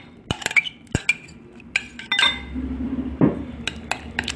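Metal spoon clinking and scraping against glass bowls as mashed banana is scraped into beaten egg and stirred: scattered, irregular sharp clinks.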